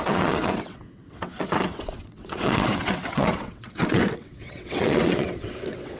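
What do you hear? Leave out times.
Element RC Enduro Trailwalker crawler truck working over rock, gravel and dry leaf litter: irregular crunching and scraping of its tyres and chassis in short bursts.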